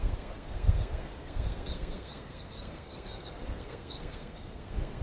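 A small songbird singing a quick twittering run of short high notes for about four seconds, over low rumbling gusts of wind on the microphone, the strongest about a second in and again at the end.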